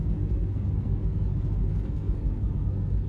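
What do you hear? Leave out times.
Car driving on an asphalt road, heard from inside the cabin: steady low engine and tyre noise with no change in pace.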